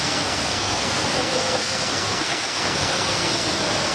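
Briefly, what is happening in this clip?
Steady rushing and splashing water from swimmers doing front crawl in a pool.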